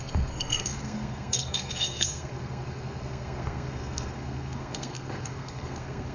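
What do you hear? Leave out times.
Small steel pieces of a bearing remover kit.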